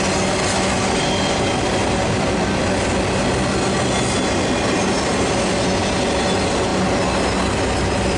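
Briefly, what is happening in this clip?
Double-stack intermodal container train rolling past, a continuous rumble and rattle of wheels on rail and swaying well cars.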